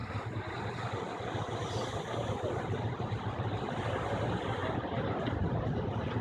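Surf washing in over beach rocks, a steady rushing noise with a low rumble under it, likely wind on the microphone.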